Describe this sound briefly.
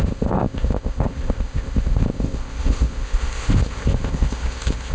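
Wind buffeting the microphone: a continuous low, gusty rumble with irregular thumps, and no steady pitch.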